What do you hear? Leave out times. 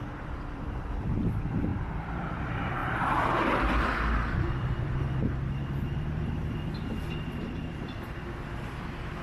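Road traffic on the street alongside: cars driving past one at a time over a steady low rumble, with three passes swelling up and fading away.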